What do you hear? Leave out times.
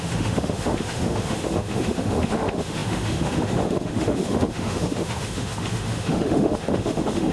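Saddle tank steam locomotive running along the line, heard from on board as a continuous, uneven rumble with wind buffeting the microphone.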